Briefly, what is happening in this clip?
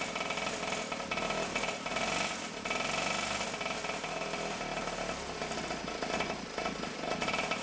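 1942 aircraft auxiliary-power-unit engine, mounted on a bicycle, running while its carburetor is adjusted by hand.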